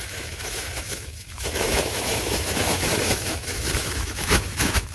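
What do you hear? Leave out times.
Rustling and crinkling handling noise over a steady hiss.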